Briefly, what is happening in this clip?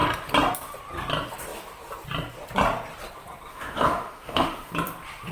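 A piglet squealing in several loud, high bursts.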